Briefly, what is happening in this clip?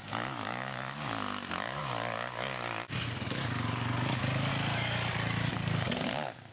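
Dirt bike engines revving hard and easing off as riders accelerate through corners, the pitch rising and falling again and again. The sound changes abruptly several times where one clip gives way to the next.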